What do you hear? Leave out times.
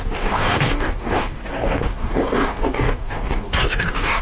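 Close-up biting and chewing of soft, powdery freezer frost: repeated crunches as chunks are bitten off a slab and ground between the teeth.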